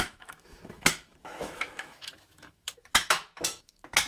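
Sharp plastic clicks and clacks of 3D-printed PLA parts as red ammunition rounds are fitted into the mech's launcher, several clicks close together in the second half.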